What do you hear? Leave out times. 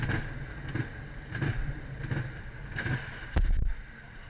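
Maurer Wild Mouse coaster car rolling along its steel track.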